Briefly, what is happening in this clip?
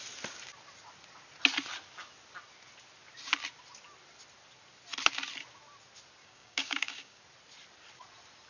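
Chopped vegetables and herbs dropped into a wok of water, splashing and sloshing.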